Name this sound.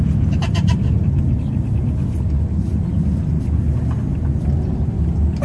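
goat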